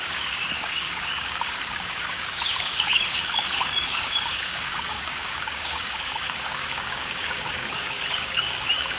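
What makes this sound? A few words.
stream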